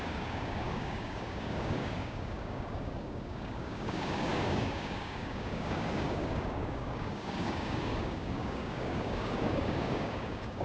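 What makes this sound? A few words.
surf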